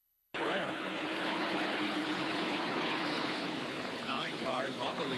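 A pack of NASCAR stock cars' V8 engines running at racing speed around the track, a dense steady drone that cuts in suddenly about half a second in after silence.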